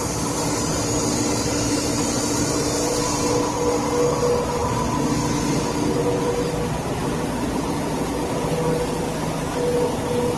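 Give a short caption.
Automatic marble tile polishing line running: a steady machine drone of motors and polishing heads working on stone, with a constant hum.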